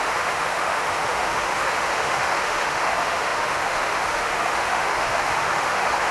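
Steady rush of shallow river water flowing, an even hiss with no change.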